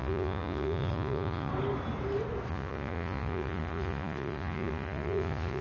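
A dove cooing: a steady run of short, low coos, about two a second, over a low background rumble.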